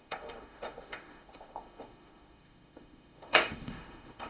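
Light metallic clicks and taps from a screwdriver and hands working on a pinball flipper mechanism, with one sharper clack about three and a half seconds in.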